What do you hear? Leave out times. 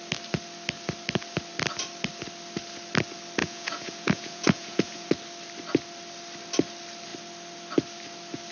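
Stylus tapping and clicking on an iPad's glass screen while handwriting, with about twenty sharp clicks at an uneven pace.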